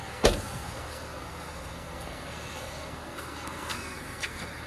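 Toyota Yaris Cross tailgate slammed shut about half a second in, one loud thud over a steady low hum. A smaller click near the end.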